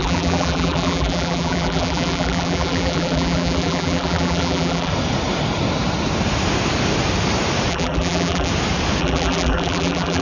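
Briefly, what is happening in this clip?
Steady, even roar of rushing floodwater, with no separate splashes or knocks.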